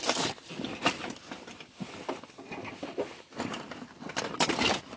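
Hand tools clinking and clattering against each other as a hand rummages through a soft fabric tool bag, with the rustle of the bag's cloth; an irregular run of clicks and knocks.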